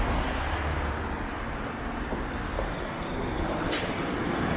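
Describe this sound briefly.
Road traffic on a city street.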